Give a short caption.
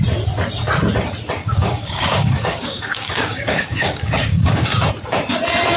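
A young macaque handling and chewing papaya leaves: soft leaf rustling and tearing with scattered light clicks, at a low level.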